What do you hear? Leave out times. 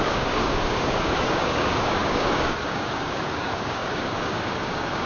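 Steady rushing of a mountain river's flowing water.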